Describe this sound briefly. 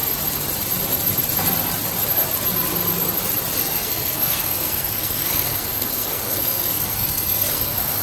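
Light-pole seam welding machine running steadily as the tapered steel pole feeds through it: a constant low hum with an even hiss over it.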